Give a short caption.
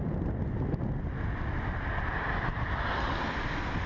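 Wind rushing over the microphone of a bicycle-mounted camera while riding downhill, a steady loud rumble.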